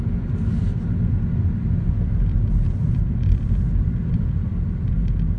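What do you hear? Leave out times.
Steady low rumble of engine and tyre road noise inside the cabin of a moving car.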